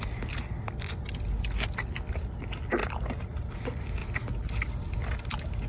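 A person chewing a Chicago-style hot dog in a poppy-seed bun close to the microphone: many small mouth clicks and soft crunches, over a low steady hum.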